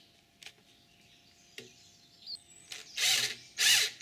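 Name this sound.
power driver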